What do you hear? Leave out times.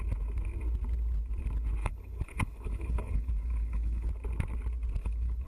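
Mountain bike riding over a dirt trail, heard through the bike-mounted camera: a steady low wind rumble on the microphone with scattered clicks and rattles from the bike and camera mount over the rough ground.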